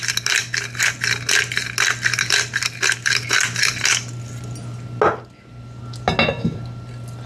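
Hand pepper mill grinding black pepper: a quick rasping crunch about four times a second for some five seconds. Then two separate knocks.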